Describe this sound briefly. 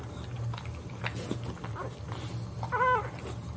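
Newborn boxer puppy crying in short, high, mewing squeaks, several times.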